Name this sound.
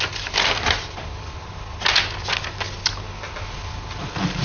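paper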